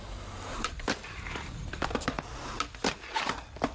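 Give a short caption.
Skateboard rolling over rough concrete with a steady low rumble, punctuated by many sharp clacks and knocks of the wheels and deck.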